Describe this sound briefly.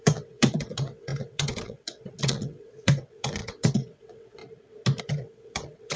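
Typing on a computer keyboard: irregular runs of key clicks broken by short pauses, over a faint steady hum.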